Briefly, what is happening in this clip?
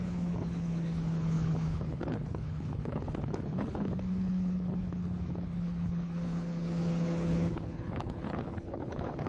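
2006 Lamborghini Gallardo Spyder's V10 with sport exhaust, heard from the open cockpit.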